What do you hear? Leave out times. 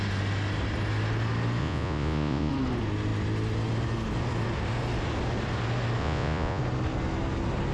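Bajaj Pulsar 180's single-cylinder four-stroke engine running on the move, its pitch rising and falling again and again with throttle and gear changes, with wind noise on the microphone.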